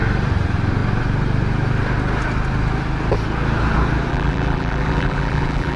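Motor scooter engine running steadily at low town speed, with road and wind noise, heard from the rider's seat.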